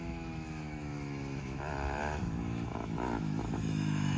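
Dirt bike engine revving, its pitch sliding down over the first second and a half and rising again about two seconds in.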